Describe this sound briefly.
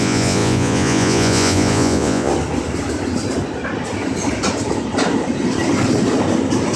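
Florida East Coast Railway rail train, flatcars loaded with long steel rails, rolling past close by: a loud, steady rumble of wheels on track with many sharp clicks and clacks.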